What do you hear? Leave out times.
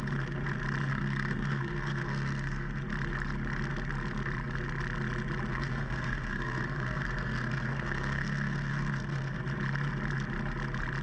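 Engine of a 2019 Can-Am Maverick Trail 800 side-by-side, a Rotax 800 V-twin, running at a steady speed on a trail: a constant, even drone with little change in pitch.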